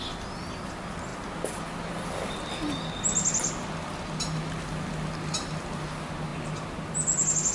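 A bird calling three times: each a quick string of high, thin notes that steps down lower at its end, over a faint steady hum.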